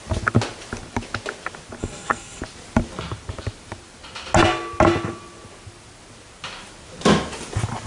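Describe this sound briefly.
Footsteps and small handling clicks as someone walks through rooms with a handheld camera.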